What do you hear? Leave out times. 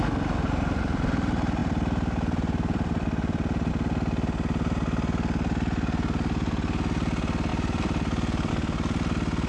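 Suzuki 450 dirt bike's single-cylinder four-stroke engine, ridden under way.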